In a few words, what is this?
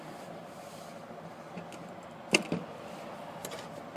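click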